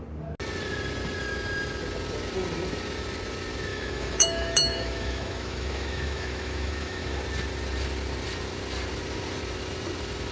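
A steady mechanical hum with several held tones, broken by two sharp, ringing clinks in quick succession about four seconds in.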